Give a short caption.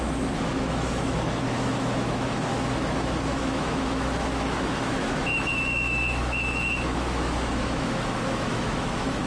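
Diesel railcar idling at the platform, a steady low engine rumble and hum.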